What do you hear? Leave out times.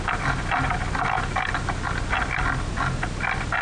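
Eurasian siskins and bullfinches pecking at and shuffling black sunflower seeds in a wooden feeder tray close to the microphone: a faint, irregular run of small clicks and rattles.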